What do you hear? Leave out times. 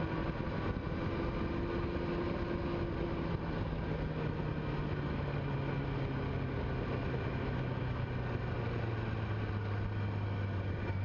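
Motorcycle engine at track speed, heard from an onboard camera under heavy wind rush.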